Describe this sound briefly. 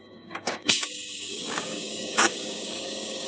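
TIG welding arc hissing steadily as high-speed steel is welded to a stainless steel tool shank.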